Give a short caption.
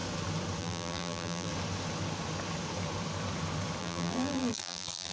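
Clams in their shells being stirred in a steel wok.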